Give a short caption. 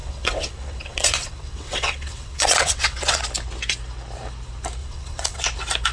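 Hands handling a wristlet and the items being put back into it: scattered rustles, taps and scrapes.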